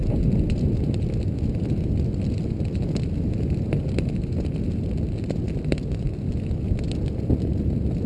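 Scattered sharp crackles and pops over a low, steady rush: brush burning and crackling as a lava flow pushes into it.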